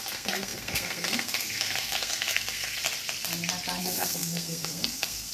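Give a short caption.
Chopped green chillies and other pieces dropped into hot oil with cumin in a metal kadhai.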